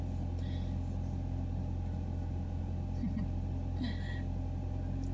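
A steady low mechanical hum, with a few faint brief chirps about three and four seconds in.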